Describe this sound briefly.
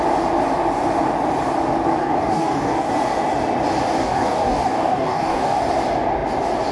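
Interior noise of an SMRT C151A metro train car running along the line: a steady rumble and rail noise with a strong mid-pitched hum.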